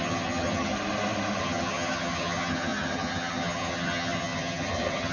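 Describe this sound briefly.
High-pressure water cleaner running steadily: a constant machine hum under the hiss of the spray jet working along a brick wall.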